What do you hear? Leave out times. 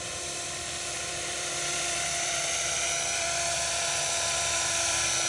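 Scale MD 500D radio-controlled model helicopter flying, a high-pitched whine of motor and rotor with many steady tones.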